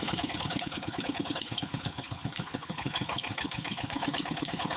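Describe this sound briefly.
Small horizontal single-cylinder diesel engine running steadily under belt load, with a rapid, even knock from its firing strokes.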